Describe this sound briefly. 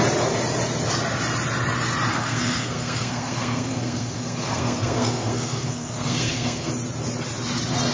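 Steady spraying hiss, loud and continuous, with a low steady hum beneath it.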